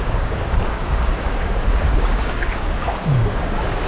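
Shallow river water flowing and splashing around people wading in it: a steady rushing hiss.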